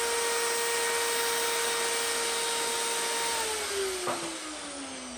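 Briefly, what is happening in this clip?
Miter saw's electric motor running at full speed with a steady whine.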